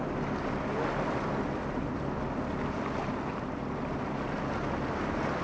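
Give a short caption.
Steady engine hum of a boat at sea, with water washing and wind buffeting the microphone.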